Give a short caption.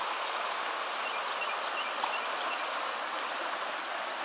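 Shallow creek rippling over rocks: a steady rush of running water.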